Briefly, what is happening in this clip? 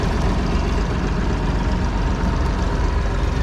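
Massey Ferguson 250's 2.5-litre three-cylinder diesel engine running steadily.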